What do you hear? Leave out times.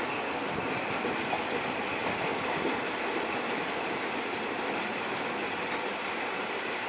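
High Speed Train (InterCity 125) running along the line, heard from an open window: a steady rush of wind and wheel-on-rail noise with scattered sharp clicks.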